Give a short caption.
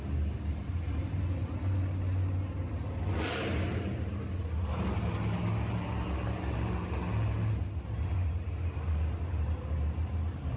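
Monster truck V8 engines revving hard, loud and continuous, as the trucks spin donuts in the dirt.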